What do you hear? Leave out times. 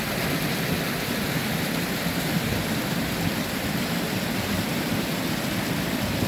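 Shallow stream water rushing and splashing over rocks and a low stepped weir.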